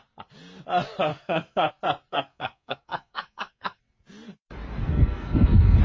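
Rhythmic laughter, a long run of short 'ha' pulses about four a second. About four and a half seconds in it gives way to a low rumble of wind and street noise, and at the very end the loud blast of a handheld air horn begins.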